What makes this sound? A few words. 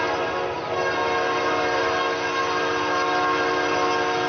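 train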